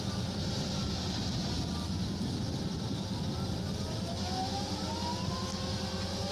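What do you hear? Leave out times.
Tata Hitachi EX210LC hydraulic excavator working.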